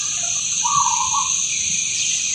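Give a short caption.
Outdoor morning chorus: a steady high-pitched drone of insects.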